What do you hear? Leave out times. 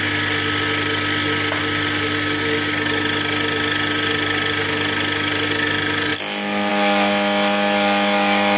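Homemade two-insert APMT carbide cutter at 2900 RPM milling a shoulder in cold-rolled steel, fed at 13 IPM: a loud, steady cutting sound with a strong mix of fixed pitched tones.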